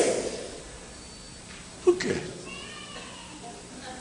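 Mostly quiet room tone, with one faint, short high-pitched cry about two seconds in.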